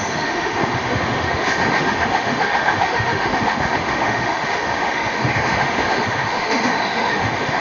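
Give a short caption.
Passenger train running at speed, its wheels clattering over the rail joints with a steady rush of track noise and a faint steady high whine, heard close alongside a line of standing goods wagons.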